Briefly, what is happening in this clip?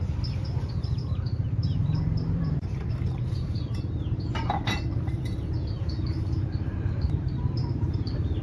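Outdoor ambience: rapid high chirping repeated throughout over a low steady rumble.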